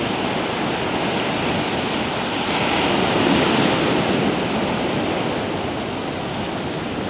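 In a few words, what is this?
ocean waves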